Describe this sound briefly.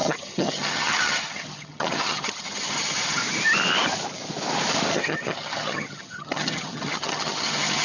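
Wind rushing over the microphone and skis hissing and scraping over packed snow while skiing.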